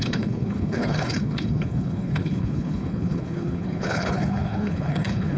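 Honda Super Cub 110 engine turned over twice by its kick-starter with the drain bolt out, to push out the remaining oil: two brief whirring rattles over a steady low hum.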